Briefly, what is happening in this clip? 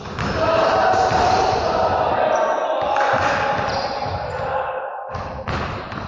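Repeated knocks or thuds.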